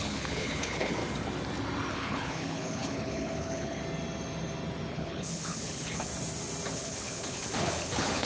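LiAZ 5292.67 city bus's compressed-natural-gas engine idling steadily at a stop with its doors open. A brief louder burst of noise comes near the end.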